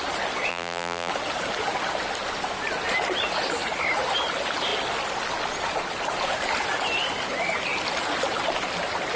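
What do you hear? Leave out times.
Stream flowing steadily with a gurgling rush of water.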